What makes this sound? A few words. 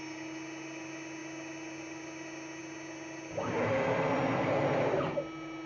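CNC spindle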